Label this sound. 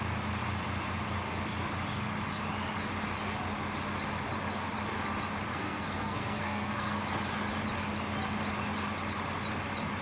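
ambient hum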